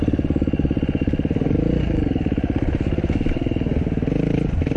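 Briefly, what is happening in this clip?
Enduro dirt bike engine revving up and down through the gears as it is ridden hard.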